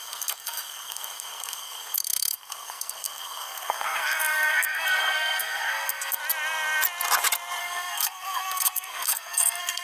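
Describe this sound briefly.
Scattered sharp taps, clinks and knocks of hand tools on PVC pipe and fittings as a pipe waterer is put together.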